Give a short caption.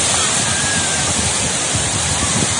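Surf washing onto a sandy beach, heard as a steady rushing noise, with wind buffeting the microphone in low gusts.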